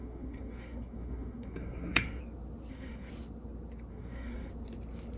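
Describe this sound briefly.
Small ticks and light scratching of a diamond-painting drill pen picking plastic resin drills out of a plastic tray and setting them on the canvas.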